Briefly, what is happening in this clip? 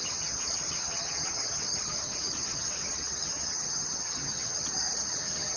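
Steady high-pitched chorus of crickets and other insects.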